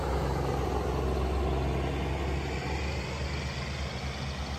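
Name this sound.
truck engine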